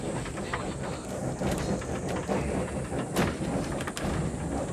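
Old Kyoto city streetcar running along its track, heard from its open front platform: a steady low rumble with a rattle of clicks and knocks, one louder knock about three and a half seconds in.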